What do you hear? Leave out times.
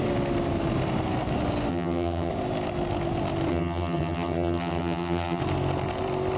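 Ducati 848 Evo's L-twin engine under hard acceleration, its note climbing and stepping down several times as it is upshifted.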